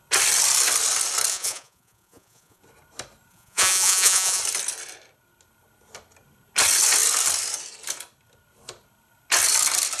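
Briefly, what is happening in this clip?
Small die-cast Micro Machines car rolled by hand along a plastic toy track.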